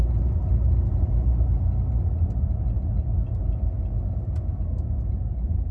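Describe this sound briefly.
Semi truck's diesel engine and tyres droning steadily inside the cab while driving on a snow-covered highway.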